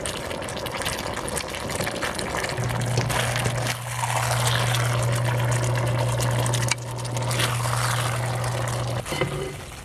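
Teriyaki sauce sizzling and bubbling in a hot wok just taken off the heat, while a nylon slotted spatula scrapes the chicken out onto a plate. A steady low hum comes in about two and a half seconds in and stops shortly before the end.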